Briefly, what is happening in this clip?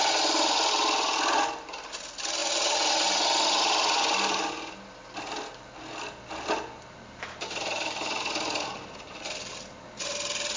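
Bowl-turning tool (a bottom feeder) cutting the inside of a wooden bowl spinning on a lathe.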